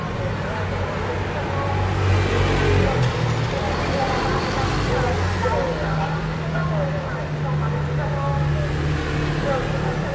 Xintai Rd., Xinzhuang Dist., New Taipei City - Traffic Sound
Traffic Sound
Zoom H4n +Rode NT4